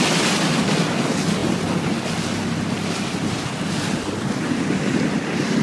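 Sea water rushing and splashing beside a moving boat, with wind buffeting the microphone and a faint low steady hum underneath.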